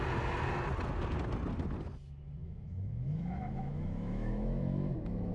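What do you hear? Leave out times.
Chevrolet Colorado's swapped V8 through a hand-built titanium exhaust with a small bullet muffler, the truck accelerating hard.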